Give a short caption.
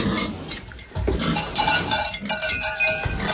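Dry hay rustling and crackling as it is scooped up by the armful and carried, with livestock in the barn calling briefly.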